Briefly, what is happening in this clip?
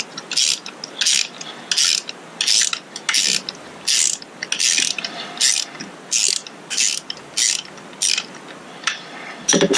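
Ratcheting wrench clicking as nuts are backed off an outboard starter solenoid, mixed with knocks of metal parts being handled.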